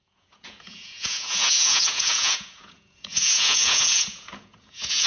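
Compressed-air blow gun blowing off freshly cleaned spark plugs: three hissing blasts of air of about a second each, with short gaps between them.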